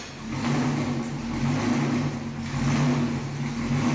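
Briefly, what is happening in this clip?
Ford Supervan 3's Cosworth racing engine idling loudly through open exhausts.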